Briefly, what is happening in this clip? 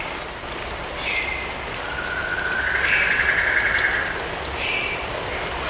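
A car's tyres hissing on a wet road, with a low rumble of the car underneath.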